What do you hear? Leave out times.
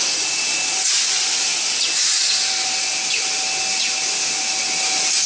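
Bottle conveyor and packing machinery running steadily.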